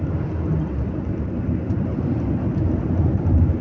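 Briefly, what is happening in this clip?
Intercity coach's engine and road noise heard from inside the passenger cabin while cruising, a steady low drone.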